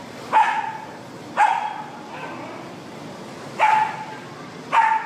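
Puppies play-fighting, one giving five short, sharp yips, the last two close together.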